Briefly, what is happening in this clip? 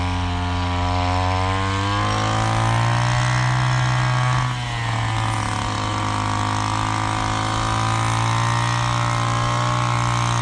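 Brush cutter's small engine running.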